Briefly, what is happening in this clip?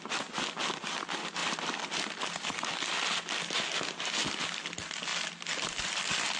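Packing material crinkling and rustling as a shipping package is unpacked by hand, with many small irregular crackles and clicks.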